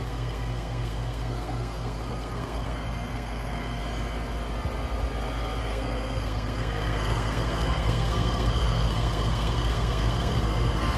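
Outdoor air-conditioner and heat-pump condensing units running: a steady low compressor hum under the rush of their condenser fans, growing louder about halfway through.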